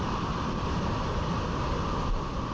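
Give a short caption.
Water of a small waterfall pouring over boulders into a pool, heard close up as a steady loud rush.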